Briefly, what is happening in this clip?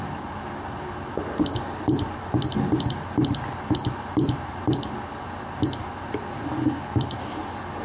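iCarsoft i907 handheld scan tool's keypad beeping as its buttons are pressed to scroll and select menu items: about fifteen short, high beeps at irregular intervals, several in quick runs, each with a soft click of the button.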